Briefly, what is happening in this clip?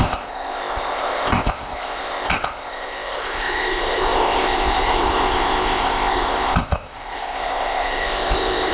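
Pneumatic nail gun firing about fifteen times at uneven intervals, driving nails into laminate flooring, over the steady running of an air compressor.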